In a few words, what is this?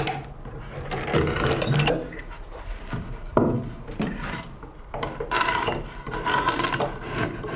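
knife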